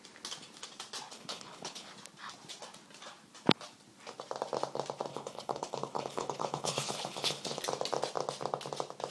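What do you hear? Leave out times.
Dogs' and puppy's claws clicking and pattering on a hard wooden floor as they play.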